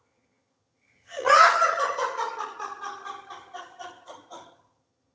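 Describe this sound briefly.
A woman laughing in three long bouts, each a run of quick pulses that fades away, with short silences between.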